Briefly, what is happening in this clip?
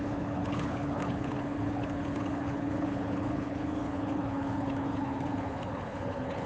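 Road noise of a car travelling at highway speed, heard from inside the car: a steady tyre and engine drone with a constant hum.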